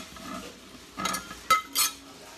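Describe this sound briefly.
A spoon scraping and clinking against a plate and a glass bowl as pieces of cut fruit are pushed off the plate into the bowl: irregular sharp clinks, some with a short ring, with soft scraping between them.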